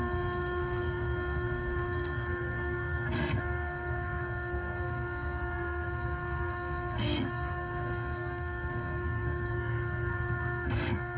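Stepper motors of an OX CNC machine whining steadily as they drive a marker pen across paper. About every four seconds a brief click breaks the whine, where the pen reverses at the end of a zigzag stroke.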